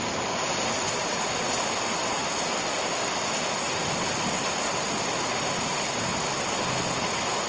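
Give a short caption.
Heavy tropical rain pouring steadily onto leaves and ground, an even rushing hiss.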